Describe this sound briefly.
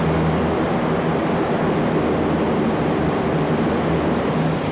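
Landing Craft Air Cushion hovercraft running their gas turbines and lift fans inside a ship's well deck.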